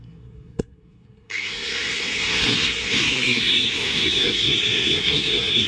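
Angle grinder running with a steady high whine as its disc grinds into a block of coconut-palm wood, starting abruptly about one and a half seconds in. A single sharp click comes just before it.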